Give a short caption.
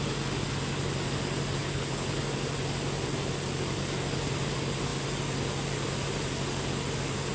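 Band sawmill running steadily with the blade not in the cut: a constant low hum with a high hiss.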